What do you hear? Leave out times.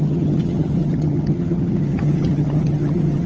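Steady low drone inside the passenger cabin of a Boeing 777-300ER on descent: its GE90 engines and the airflow over the fuselage, heard from a window seat.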